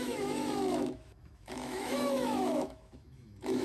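Electric drill driving screws through a speaker terminal plate into a wooden subwoofer box: three runs of the motor, each about a second long, the last starting near the end. In each run the motor whine falls in pitch as the screw tightens.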